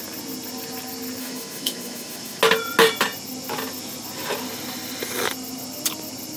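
Stainless steel kettle clinking twice against the portable gas stove as it is set back down, with a few lighter knocks of kettle and cup being handled. A short louder rush of noise comes near the end.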